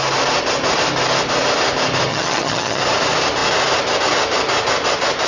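Spirit box scanning through radio frequencies: a steady hiss of radio static broken by rapid, irregular clicks as it sweeps.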